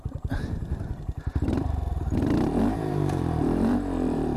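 Honda Monkey 125's air-cooled single-cylinder four-stroke engine ticking over with an even pulse, then revved up about two seconds in as the bike pulls away, its note rising and wavering with the throttle.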